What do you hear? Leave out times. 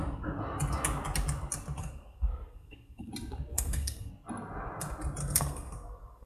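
Typing on a computer keyboard: quick runs of keystrokes.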